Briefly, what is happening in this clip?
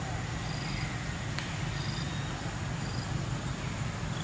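Outdoor ambience: a steady low rumble.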